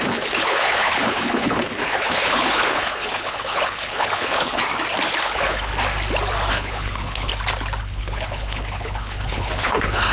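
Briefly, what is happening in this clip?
River water lapping at the shore, with rustling and scuffing of someone scrambling up a dirt bank through dry grass and clawing at the earth.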